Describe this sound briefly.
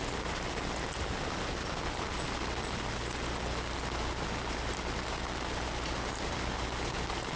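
Steady rain falling on an umbrella overhead, with scattered sharp ticks now and then.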